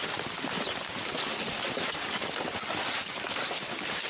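Horses' hooves clopping on hard ground, an irregular run of knocks.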